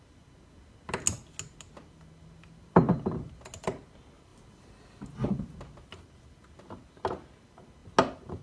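Irregular light metallic clicks and knocks, a dozen or so, as the crankshaft and connecting rod of a KTM 65 two-stroke engine are moved by hand. The owner says it sounds like a lost bearing, and later puts it down to a failed crank bearing.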